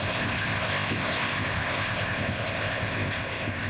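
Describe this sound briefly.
Caterpillar Challenger MT875C rubber-tracked tractor's big diesel working steadily under load as it pulls a heavy breaker cultivator through stubble, with the rushing rattle of the implement in the soil over the engine's low hum.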